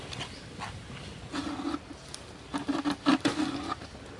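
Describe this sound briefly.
A knife cutting onions on a metal plate: a string of separate sharp taps and clicks.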